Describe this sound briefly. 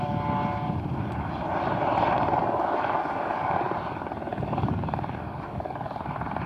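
Airbus EC120B helicopter, with its single Turbomeca Arrius turboshaft and rotors running, flying low display manoeuvres; the noise swells and fades as it turns.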